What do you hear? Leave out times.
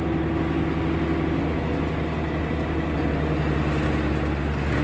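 Tractor engine running steadily while it drives a rear-mounted Kuhn flail mower cutting grass, with a few small shifts in engine pitch.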